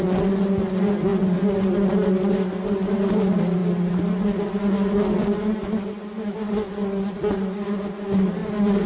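Many honeybees buzzing together in a steady low hum whose pitch wavers slightly, with a faint click about half a second in.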